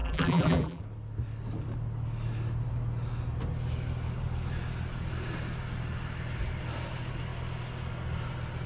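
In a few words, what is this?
scrap metal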